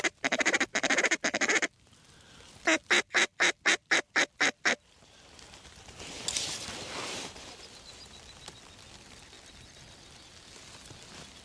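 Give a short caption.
Mallard duck call blown up close.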